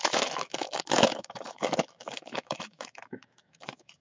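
Foil wrapper of a baseball card pack crinkling and tearing as it is ripped open by hand. The crackling is dense for about the first two seconds, then thins to scattered crackles as the cards are pulled out.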